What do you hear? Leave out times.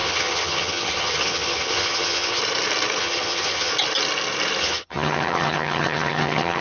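Kimchi and mackerel broth boiling in a stainless steel pot.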